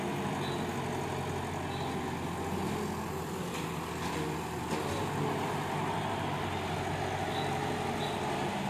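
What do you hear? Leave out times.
Caterpillar hydraulic excavator's diesel engine running steadily while the machine digs and swings.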